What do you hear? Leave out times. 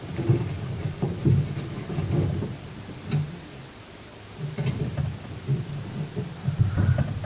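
Handling noise on a phone's microphone: irregular low rumbling with a few soft knocks.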